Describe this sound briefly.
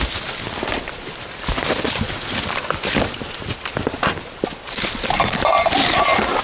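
Footsteps of hikers under heavy backpacks on a rough forest trail: irregular boot crunches and snaps on twigs, roots and leaf litter, with rustling of packs and brush. A few short pitched sounds come through now and then.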